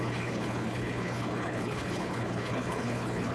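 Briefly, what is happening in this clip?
Saltwater reef aquarium's water circulation running: a steady low pump hum under a constant rush and trickle of moving water.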